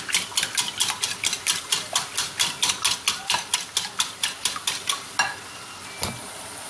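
Wire whisk beating eggs in a ceramic bowl, its wires clicking against the bowl about five times a second. The whisking stops about five and a half seconds in, followed by two knocks, and a faint steady sizzle from the pan of asparagus stewing on the stove remains.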